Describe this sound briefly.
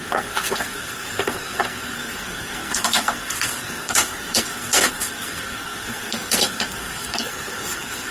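Irregular sharp knocks and clacks of wooden pallet boards and metal weight plates being handled and set down on a workbench, some twenty hits in uneven clusters over a faint hiss.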